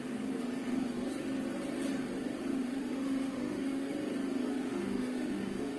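Hand-turned cotton candy machine running: its spinning sugar head and drive wheel give a steady mechanical whir with a low, slightly wavering hum as the floss spins out.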